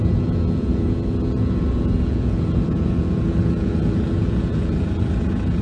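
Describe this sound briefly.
Cabin noise of a Boeing 737 at takeoff power: a steady, loud jet-engine rumble with several steady tones above it, through the takeoff roll and liftoff into the climb.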